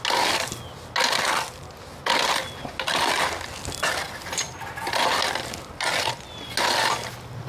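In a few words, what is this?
shovel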